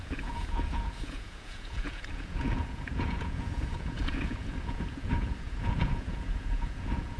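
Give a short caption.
Shallow river current running, with wind buffeting the microphone in uneven gusts that swell into low rumbles a few times.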